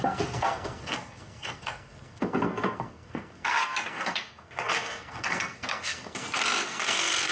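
Plastic and foam front-bumper parts being handled and pressed onto a car's bumper beam: irregular knocks, clicks and rubbing. A steadier rushing noise lasts about a second near the end.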